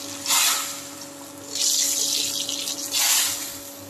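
Cooked vegetable dal ladled into hot oil and ghee tempering in an iron karai, hissing and sizzling in three surges as each ladleful hits the pan.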